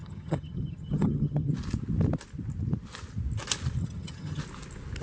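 Footsteps walking over dry ground strewn with dead stalks and leaves, an uneven run of scuffs and crunches underfoot, about two steps a second.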